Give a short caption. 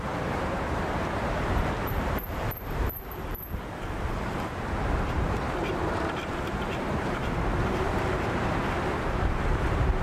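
Steady rush of road traffic noise.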